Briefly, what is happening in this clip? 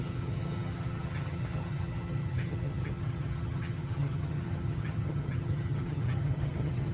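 Drag-race car engines idling in a steady low rumble.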